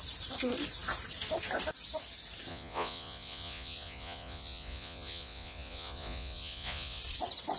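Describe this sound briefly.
Chickens clucking.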